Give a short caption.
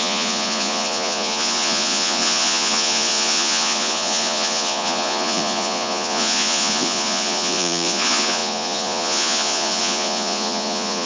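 Bissell PowerForce Helix upright vacuum cleaner running continuously, a steady motor hum under a rush of air.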